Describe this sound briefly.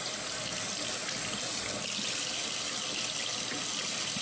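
Kitchen faucet running steadily into a stainless steel sink, the water splashing over a bunch of asparagus being rinsed by hand.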